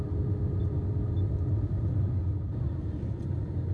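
Steady low rumble of engine and airflow noise heard inside the cabin of an Airbus A320 descending on approach to land. A faint hum fades away about half a second in.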